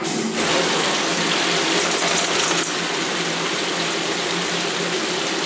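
Handheld shower sprayer switched on under half a second in, then spraying water steadily onto a soapy dog and the tub to rinse off the soap.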